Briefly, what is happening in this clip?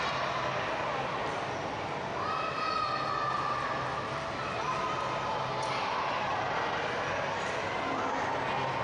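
Background hubbub of a busy indoor play hall: many children's and adults' voices chattering at a distance.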